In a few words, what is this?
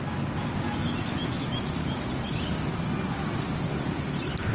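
motor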